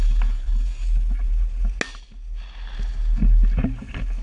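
A single shotgun shot about two seconds in, fired at a flushing game bird, over wind rumble on the microphone and the rustle of dry grass.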